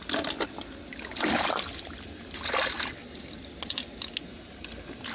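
Hands splashing and scooping in shallow muddy water while picking up snails and clams, with about four short splashes and sloshes; the loudest comes about one and a half seconds in.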